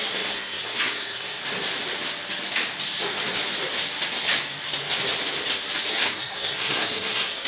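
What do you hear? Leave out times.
Multihead weigher and horizontal bagging machine packing small MSG granules.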